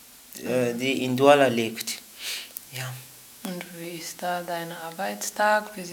FUgE, Hamm, Germany - Marie-Claire interviews Bristol...
Marie Claire NIYOYITA, from “Zugvögel” Rwanda, interviews Bristol TEDJIODA, from Friedahouse International Cameroon during a workshop with radio continental drift. Both of them belong to the first group of young volunteers from the Global South hosted in Germany as guests of local NGOs. The “Reverse” Programme was initiated by Engagement Global together with a network of local sister-organisations, an effort to bring the “North-South-Dialogue” to local people and their organisations on the ground.
The complete playlists is archived here: